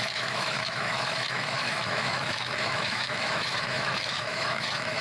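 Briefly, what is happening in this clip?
Hand ice auger being cranked down into the ice.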